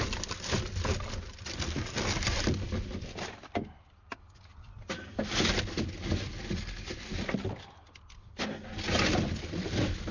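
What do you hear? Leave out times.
Gloved hand rummaging through rubbish in a plastic wheelie bin: plastic wrappers, cardboard packaging and bags crinkling and rustling in bursts with short pauses, over a steady low rumble.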